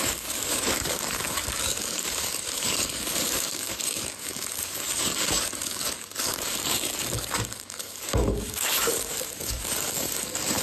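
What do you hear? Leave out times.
A grey plastic courier mailer and the clear plastic sleeve inside it crinkling and tearing as they are opened by hand.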